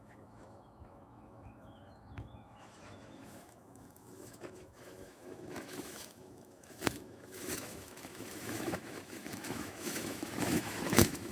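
Footsteps through grass and undergrowth, with leaves and twigs rustling and crackling; faint at first, growing louder from about halfway, with a sharp click about seven seconds in and a louder one near the end.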